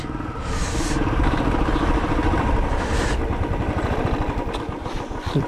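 Motorcycle engine running under the rider, with wind rush on the handlebar-mounted microphone. Near the end the engine note drops to slow, separate pulses as the bike slows into a parking area.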